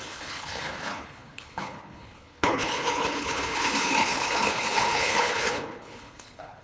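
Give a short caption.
A steel plastering trowel scraping and smoothing plaster along a ceiling cornice: a few short scrapes.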